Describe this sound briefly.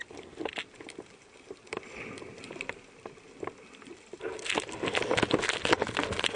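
Seawater heard through an underwater camera.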